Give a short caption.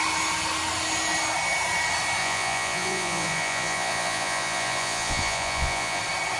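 Compact handheld hair dryer switched on, blowing steadily with a rush of air and a high motor whine.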